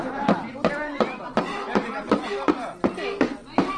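Steady percussion beat for a dance: sharp, even knocks about two and a half times a second.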